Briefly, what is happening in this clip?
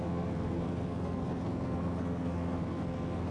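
Cessna 150H's Continental O-200 four-cylinder engine and propeller running steadily in flight, heard inside the cabin as a loud, even drone that holds one pitch throughout.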